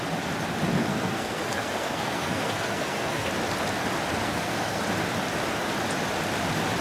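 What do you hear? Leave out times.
Torrential downpour mixed with hail pelting tiled pavement.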